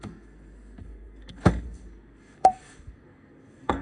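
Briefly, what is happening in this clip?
Refrigerator door opened and a glass jar lifted from the fridge shelf: scattered knocks and clicks.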